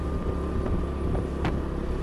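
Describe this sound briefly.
Honda Pop 110i's small single-cylinder four-stroke engine running while riding, heard from on the bike with wind rushing over the microphone.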